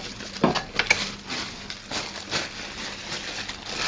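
Rustling and crinkling of things being handled and moved during an office search, broken by several sharp clicks and knocks, the strongest about half a second to one and a half seconds in.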